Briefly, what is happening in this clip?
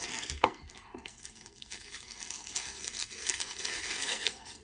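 Plastic packaging crinkling and being torn open by hand, in two stretches of rustling.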